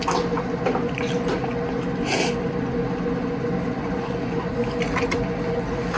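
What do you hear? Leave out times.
A person chewing air-fried chicken breast close to the microphone, with scattered small wet mouth clicks, over a steady background hum.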